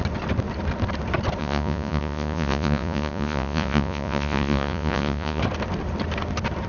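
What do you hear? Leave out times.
Yanmar ViO50 mini excavator's diesel engine running under load while its bucket digs into rocky clay, with a steady stream of scraping and clattering dirt and stones.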